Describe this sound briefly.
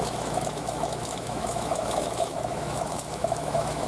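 Water circulating in an aquarium tank.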